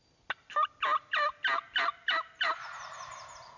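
Wild turkey calling: a series of about seven loud, clipped notes, roughly three a second, then a sound that trails off over about a second.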